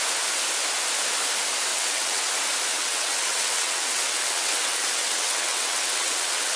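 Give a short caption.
Steady, unbroken hiss of water, even throughout and mostly high-pitched.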